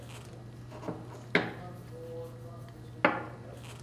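Small metal clicks as a steel pick works O-rings off a steel valve plug and stuffing box: three sharp clicks, the second trailing a brief faint ring. A steady low hum runs underneath.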